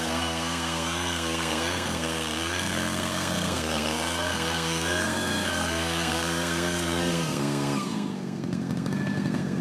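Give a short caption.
Small gasoline engine of a CY80 mini hand tiller (cultivator) running steadily under load as its rotary tines churn the orchard soil, the engine note wavering slightly as the load changes.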